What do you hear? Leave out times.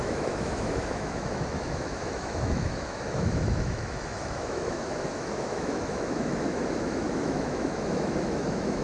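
Ocean surf breaking and washing up a sandy beach, a steady rushing wash, with wind rumbling on the microphone.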